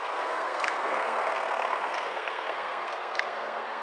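City traffic noise heard from a car stopped at an intersection: a steady rush of vehicles, with a few faint clicks and a low steady hum coming in about a second in.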